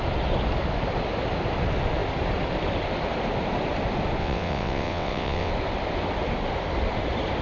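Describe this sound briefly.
Steady outdoor rushing noise.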